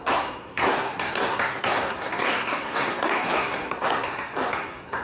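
Congregation clapping: a few separate claps, then a thick burst of applause from about half a second in that dies away near the end.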